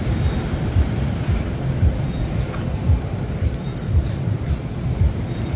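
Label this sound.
microphone handling noise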